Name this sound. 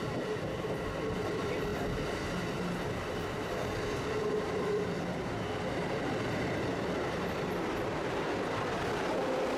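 train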